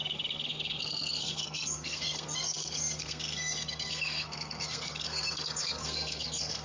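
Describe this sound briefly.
Redwing singing in two long bouts. Each opens with a rapid run of repeated notes and goes on into a varied twittering chatter.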